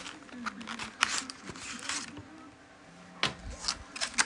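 A phone case's retail box being torn open and handled by hand: irregular rips, crackles and clicks of cardboard and packaging, with a quieter pause midway.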